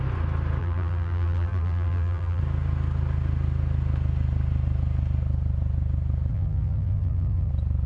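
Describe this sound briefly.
Subaru WRX STI Type S (VAB) with its 2.0-litre turbocharged flat-four engine, heard from inside the cabin while driving along with road noise.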